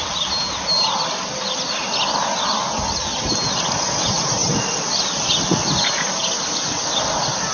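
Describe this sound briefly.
Horses grazing: grass being cropped and chewed, with soft hoof steps now and then.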